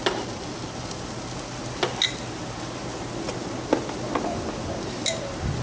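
Chicken sizzling on a charcoal grill grate: a steady hiss broken by a few sharp pops and crackles.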